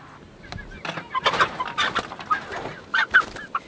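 Cornish cross meat chickens squawking and clucking as they are caught by hand in a chicken tractor: from about a second in, a run of short, loud squawks with scuffling between them.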